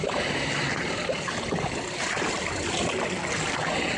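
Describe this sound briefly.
Feet wading through shallow floodwater, with irregular sloshing splashes of each step.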